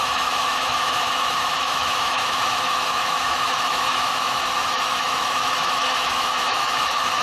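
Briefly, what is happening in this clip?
Electric heat gun blowing steadily, shrinking adhesive-lined heat-shrink tubing over wiring terminals.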